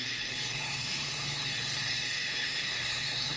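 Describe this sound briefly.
DeWalt rotary polisher with a black foam waffle pad running on car paint: a steady electric motor and gear whine.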